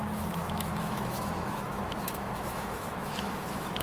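A steady low hum from a running machine, with a few faint light clicks and taps.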